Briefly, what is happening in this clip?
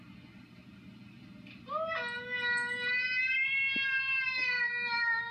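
A cat meowing.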